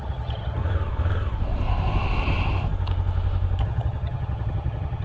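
Motorcycle engine idling at a standstill, a steady low pulsing rumble.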